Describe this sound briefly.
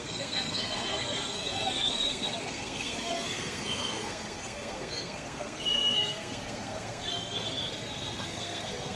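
Busy roadside sound of indistinct crowd voices and traffic. Short, high-pitched vehicle horn toots repeat on and off throughout.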